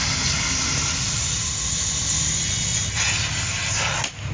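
Electric arc welding on a steel bumper panel: the weld arc makes a steady crackling hiss, which cuts off suddenly near the end.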